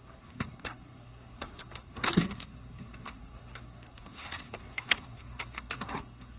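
Plastic housing and metal parts of a home internet gateway clicking, rattling and knocking together as the circuit board is worked free of the case, with one sharper knock about two seconds in.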